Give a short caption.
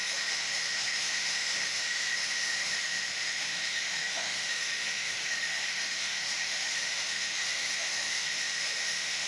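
Sawmill band saw blade cutting lengthwise through a log as it is fed along the table: a steady, high-pitched hiss with a constant whine.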